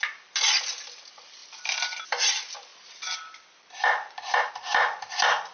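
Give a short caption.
Kitchen knife cutting on a wooden cutting board: scattered knocks and clatter of kitchenware being handled.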